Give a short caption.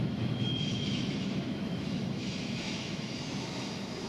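BLS electric regional train approaching along the line, its wheels squealing in high tones on and off.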